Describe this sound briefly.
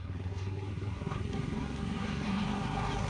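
Miniature railway locomotive's engine running steadily under load.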